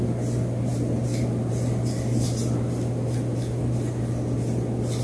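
Wooden stir stick scraping and swishing around inside a small metal can of thick gel stain, in faint, irregular strokes over a steady low hum.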